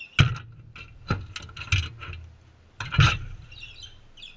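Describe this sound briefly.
Heavy wingbeats of sulphur-crested cockatoos taking off close to the birdbath.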